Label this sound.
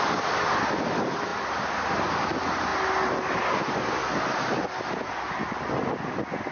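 jet airliner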